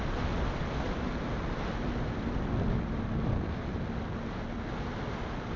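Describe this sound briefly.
Wind rushing over an onboard camera microphone on an electric RC biplane in flight, with the electric motor and propeller running as a faint steady hum.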